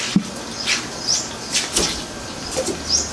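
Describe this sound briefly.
A metal fork beating eggs in a china bowl: fast runs of clinks as the tines strike the bowl, with short pauses between the runs.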